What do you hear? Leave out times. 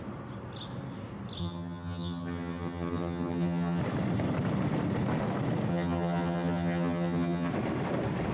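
Steady hissing spray noise from washing a car, in a run of short cuts whose sound changes abruptly at each cut.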